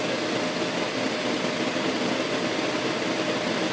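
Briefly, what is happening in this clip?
Dreame Z10 Pro's self-emptying base running its suction motor to pull dust out of the docked robot's bin: a steady rush of air with a high whine.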